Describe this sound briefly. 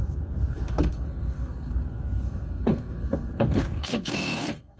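Scattered clicks and knocks of hand tools and hands working on parts in a pickup's engine bay, over low handling rumble on the microphone.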